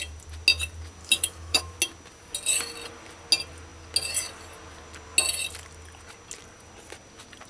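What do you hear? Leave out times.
Metal fork clinking and scraping against a plate while gathering up spaghetti.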